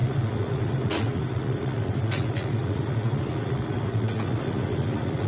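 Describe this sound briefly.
Steady low hum of commercial kitchen equipment, with scattered short clinks of a metal spatula against a plate and wok.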